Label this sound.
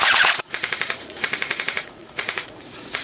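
airsoft gun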